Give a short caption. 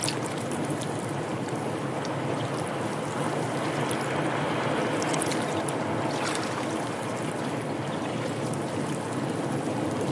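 Sea water washing and trickling gently among shore rocks, a steady soft rush, with three brief louder swishes.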